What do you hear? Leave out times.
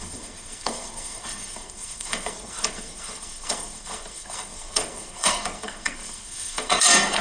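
Screwdriver working a small screw out of the sheet-metal cover of a garage heater's electrical junction box, with light clicks and scraping.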